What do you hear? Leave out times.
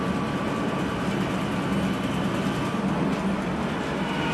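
Interior drone of a MAN Lion's Classic city bus under way: its MAN E2876 turbocharged CNG engine running, with whine from the ZF Ecomat 6HP504C six-speed automatic gearbox.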